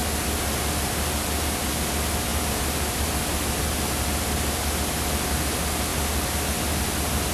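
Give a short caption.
Steady hiss with a low hum and a thin steady tone, unchanging throughout: the noise of a blank stretch of videotape playing back with no programme sound.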